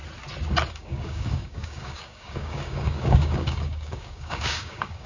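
A cotton T-shirt being shaken out and handled close to the microphone: low, uneven rustles and whooshes of fabric, with a few brief sharper rustles. The loudest comes about three seconds in.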